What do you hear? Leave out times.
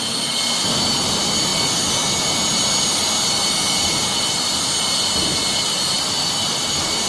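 A gas-turbine engine running steadily.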